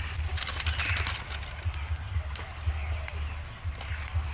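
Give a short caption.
Woven bamboo eel trap being knocked with a wooden stick and shaken to empty it.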